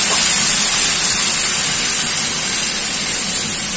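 Dabeli masala sizzling and bubbling in hot oil in a pan just after a little water is added: a steady hiss that eases slightly.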